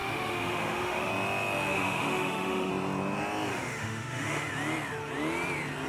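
Electric hand-held polisher with a flannel buffing wheel running against a polished aluminum truck wheel during the final rouge buffing, a steady motor whine. In the second half the pitch dips and recovers several times as the buff is worked over the metal.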